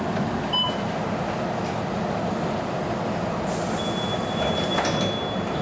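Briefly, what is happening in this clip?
Cabin noise inside a Mercedes-Benz O405 city bus with its diesel engine running, a steady rumble.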